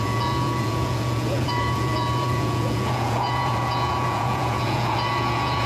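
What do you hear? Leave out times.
HO-scale Broadway Limited model of Southern 610 steam locomotive running, its onboard sound system playing steam-locomotive sounds through a small speaker, over a steady hum.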